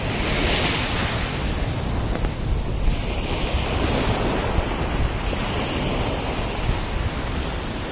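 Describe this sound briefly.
Sea waves breaking and washing up a sandy shore.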